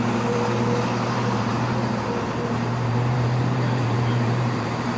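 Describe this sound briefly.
Class 170 Turbostar diesel multiple unit running in along the platform, its underfloor diesel engines giving a steady low hum.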